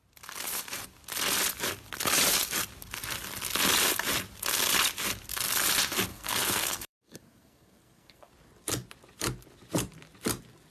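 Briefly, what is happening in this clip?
Slime and a gel squeeze toy worked by hand, making sticky clicks and pops.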